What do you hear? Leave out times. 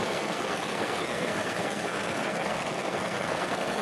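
Top Fuel dragster's supercharged, nitromethane-burning V8 idling, a loud, steady engine noise.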